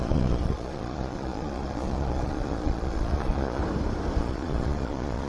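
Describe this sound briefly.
Four-stroke rental kart engine running at race pace, its pitch repeatedly rising and falling as it accelerates and lifts through corners, over a steady low rumble.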